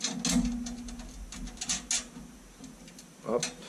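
A washer and lock nut being fitted by hand onto a bolt on a moped's steel frame: several light metal clicks in the first half, with a low rumble of the frame being handled.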